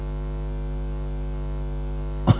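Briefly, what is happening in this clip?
Steady electrical hum with a stack of even overtones, unchanging in level, as from a sound system's microphone line.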